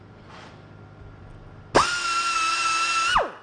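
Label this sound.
die grinder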